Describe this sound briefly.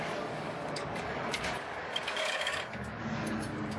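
Roadside highway traffic noise with scattered clicks and knocks.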